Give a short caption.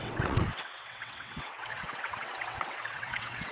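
Outdoor woodland ambience.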